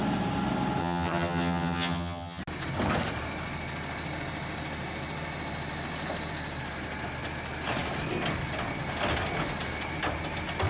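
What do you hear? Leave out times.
Garbage truck at work.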